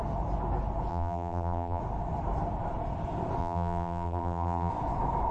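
Chennai Metro train running: a steady rumble with a steady whine over it.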